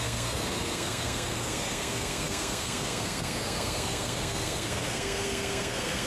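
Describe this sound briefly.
Steady rush of a large indoor waterfall, the Rain Vortex at Jewel Changi, falling from the centre of a glass dome into its pool: a constant, even wash of water noise.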